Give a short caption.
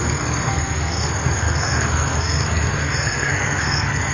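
Insects chirping.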